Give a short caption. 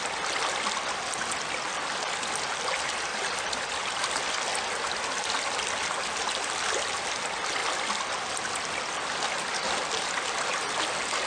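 Shallow river running steadily over a stony bed, a constant rush of water with fine crackling ripples.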